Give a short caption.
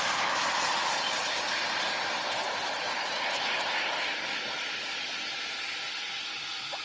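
Soy-sauce marinade sizzling in a hot stainless-steel wok: a loud hiss that dies down steadily as the sauce cools the pan.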